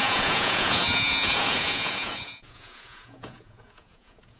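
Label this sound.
rotary tool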